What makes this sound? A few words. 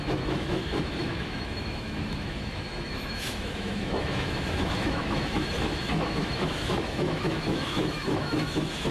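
steam locomotive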